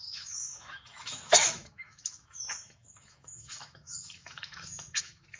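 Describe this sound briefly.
Many short high-pitched chirps and squeaks in quick succession, some falling in pitch.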